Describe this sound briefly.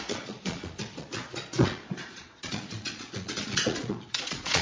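A dog's paws and claws clattering on hardwood stairs as it goes down, a quick, irregular run of taps and clicks.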